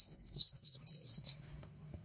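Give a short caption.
Sunbird (kolibri wulung) lure call.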